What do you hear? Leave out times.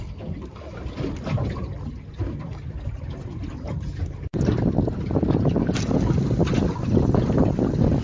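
Wind noise on the microphone and water slapping around the hull of a small fishing boat sitting with its engine off, with a few sharp knocks now and then.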